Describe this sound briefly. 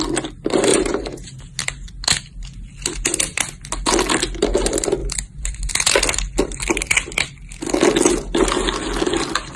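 Thin plates of soap snapped and crushed between the fingers: an irregular run of sharp cracks and snaps, with spells of crunchy crumbling in between.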